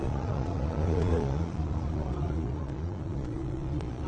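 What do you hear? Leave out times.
Loud, steady low rumble of street noise on a phone microphone, with a murmur of voices.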